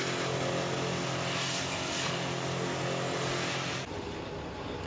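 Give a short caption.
Rotating drum grinding machine running steadily, a constant motor hum under a grinding hiss, with a few brief louder hisses as the clamped fork blanks meet the drum.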